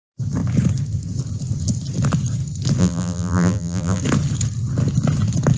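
Footsteps crunching on a gravel trail, irregular short crunches over a steady low rumble. The sound starts abruptly about half a second in.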